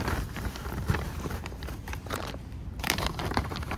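Plastic packaging of a Russian flameless ration heater bag crinkling and crackling as it is handled, with a few sharper crackles about three seconds in.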